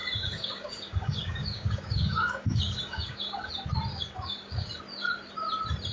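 Wooden spatula stirring chicken and cabbage in a pot, giving soft irregular knocks, one sharper knock near the middle. Birds chirp rapidly throughout, with a few lower calls.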